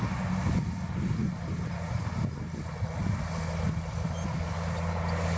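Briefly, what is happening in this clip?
Heavy diesel earthmoving machinery running at work: a steady deep engine note that shifts in pitch several times as the load changes.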